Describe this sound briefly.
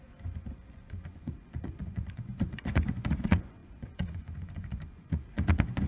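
Typing on a computer keyboard: key clicks coming in short bursts.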